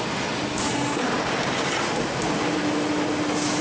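Machinery running steadily while a shovel scoops and scrapes dry, brittle lemon balm onto an elevator conveyor, with a few short swishes of the dry leaves. A steady low hum comes in about halfway through.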